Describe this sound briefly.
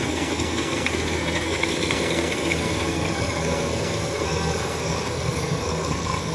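DC-93 rice combine harvester's diesel engine running steadily as it drives into the field and cuts.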